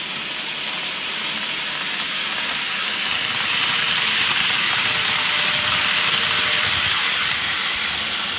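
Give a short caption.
KATO 117-series N-gauge model train running on model track, a steady rumbling whirr of small wheels and motor.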